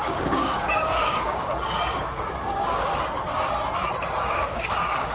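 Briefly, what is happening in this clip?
Many chickens clucking at once, a steady dense chatter of a flock of hens.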